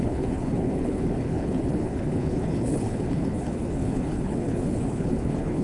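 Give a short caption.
Steady low rumble of background room noise.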